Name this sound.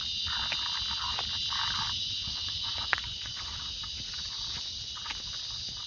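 insects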